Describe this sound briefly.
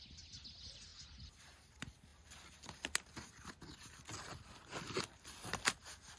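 Wood campfire crackling, with irregular sharp pops, a few of them much louder than the rest.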